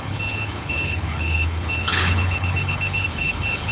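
MUSTOOL MT11 Pro multimeter in EMF mode beeping repeatedly, about three short high beeps a second, the sign that it is detecting an electromagnetic field. About one and a half seconds in, after a click, the beeping quickens for about a second and then stops. A steady low hum runs underneath.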